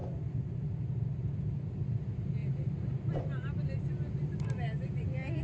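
Steady low rumble of a car's engine and tyres on a wet road, heard inside the cabin, with faint voices under it.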